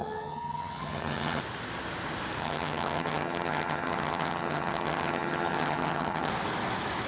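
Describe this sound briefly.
Fire engine siren wailing.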